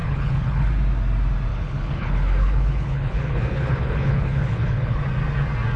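Diesel engine of a 2023 Kenworth T680 semi truck running steadily while the truck creeps through a parking lot, a low drone with no change in pitch.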